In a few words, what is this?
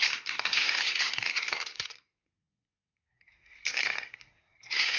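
snail shells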